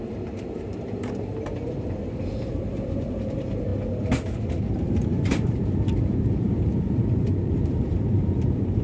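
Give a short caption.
Airbus airliner's twin jet engines heard inside the cabin, humming steadily at taxi power.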